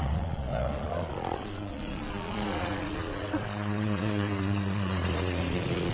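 Small light helicopter flying low overhead, its rotor and engine making a steady buzzing drone whose pitch shifts about one and a half to two and a half seconds in as it passes.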